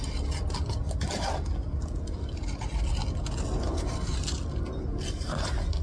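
Loose, gritty succulent potting mix being added by hand into a pot around a plant's roots: scattered scrapes and small clicks of grit, with one sharper click about five seconds in, over a steady low rumble.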